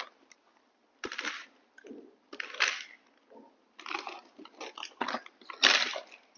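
Plastic snack bags crinkling as crunchy snack sticks are poured out onto plates, in five short rustling bursts a second or two apart.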